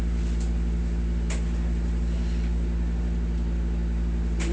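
Steady low hum of a window-type air conditioner running, with a faint click about one and a half seconds in.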